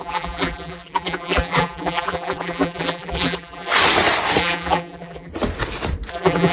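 Cardboard shipping box being opened by hand: flaps pulled open and an inner box slid out of the outer one, with light knocks, scrapes and crinkling. A longer rush of cardboard sliding on cardboard about three and a half seconds in.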